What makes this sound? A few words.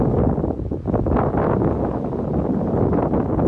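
wind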